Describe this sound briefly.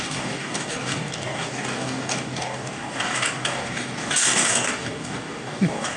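Shopping cart being pushed across a store floor, its wheels rattling steadily over a low steady hum.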